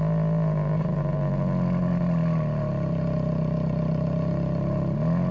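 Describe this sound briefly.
Exhaust note of a 2005 Ferrari F430 Spider's 4.3-litre V8, stock exhaust with Fabspeed headers, heard right at the tailpipes while driving. The revs rise and fall several times.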